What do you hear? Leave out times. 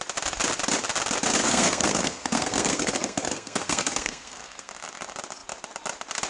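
Fireworks display.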